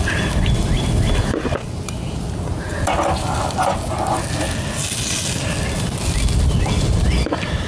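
Metal tongs clinking and scraping against a stainless steel mesh grilling basket as grilled vegetables are scooped out, with a few sharp clicks in the first four seconds over a low rumble.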